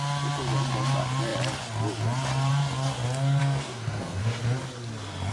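A small engine running steadily, its pitch rising and falling unevenly.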